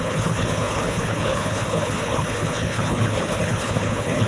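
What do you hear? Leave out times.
JCB backhoe loader's diesel engine running steadily as the machine drives through floodwater, heard from the cab, with the steady rush and splash of water pushed aside by the front bucket.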